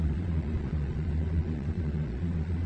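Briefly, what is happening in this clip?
Boeing 787 in flight heard from inside the cabin at a window seat beside the engine: a steady, low rumble of engine and airflow noise that holds even throughout.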